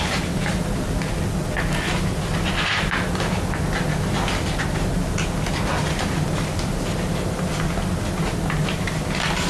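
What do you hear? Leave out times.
Folded paper origami units being squeezed and pushed into one another by hand.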